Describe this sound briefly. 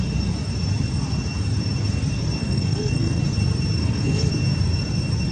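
Steady outdoor drone: a constant high-pitched insect whine over a low, even rumble like wind on the microphone.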